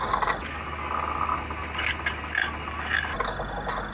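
A spoon scraping and tapping crushed garlic out of an earthenware mortar bowl into a steel pot of flour: a few light clicks and scrapes, the sharpest about two seconds in.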